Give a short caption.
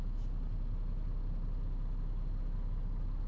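2021 International LoneStar semi tractor's diesel engine idling, a steady low rumble heard from inside the sleeper cab.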